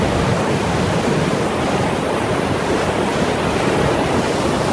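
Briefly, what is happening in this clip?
Waterfall pouring over a rock ledge into a shallow stream: a steady, unbroken rush of falling water.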